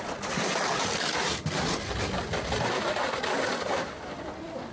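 Natural track luge sled passing close on an icy track: its steel runners scraping and rattling on the ice, loudest over the first two seconds and then fading as it moves away.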